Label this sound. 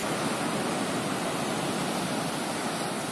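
ocean surf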